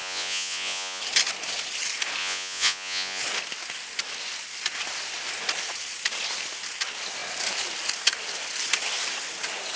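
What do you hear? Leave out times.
Cross-country skis sliding over groomed snow: a steady scraping hiss, broken by a few sharp clicks at irregular moments.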